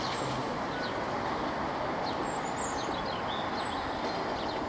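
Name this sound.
vehicle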